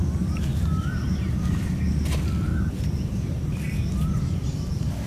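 Forest birds chirping, a few short separate notes, over a steady low rumble. Faint scratching as a stick digs into sandy soil.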